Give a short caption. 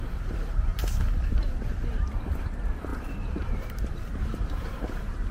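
Outdoor ambience: distant, indistinct voices of passersby over a steady low rumble.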